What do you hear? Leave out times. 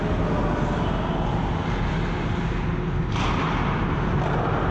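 Ice hockey rink during play: a steady low rumble of arena noise with four sharp knocks spread through it, the clacks of sticks and puck on the ice and boards.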